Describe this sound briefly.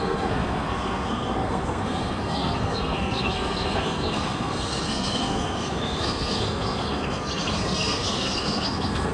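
Freight train of oil tank cars rolling steadily past, a continuous rumble and rush of wheels on rail. Birds chirp over it in short clusters several times.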